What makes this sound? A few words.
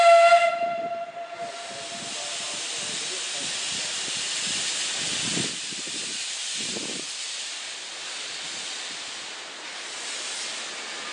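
steam locomotive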